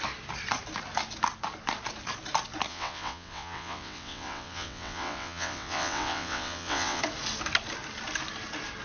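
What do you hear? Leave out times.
Shod hooves of a harness-racing trotter clip-clopping at a walk on a paved path, in a steady run of sharp hoofbeats.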